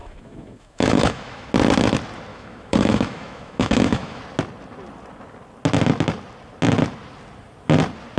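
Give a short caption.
Daytime fireworks display.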